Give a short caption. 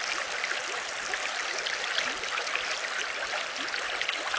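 Steady aquarium bubbling: many small bubbles at once, a dense continuous fizz of tiny pops.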